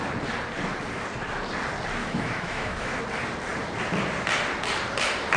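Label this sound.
audience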